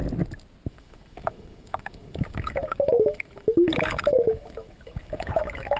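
Underwater sound picked up by a submerged camera: irregular clicks, squishy gurgles and short squeaks, with a louder rushing burst about four seconds in.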